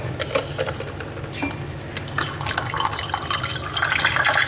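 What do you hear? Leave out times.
Chilled water poured from a plastic bottle into glasses over ice cubes and tamarind syrup, splashing and filling.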